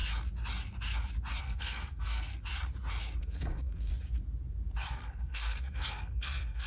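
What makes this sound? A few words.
marker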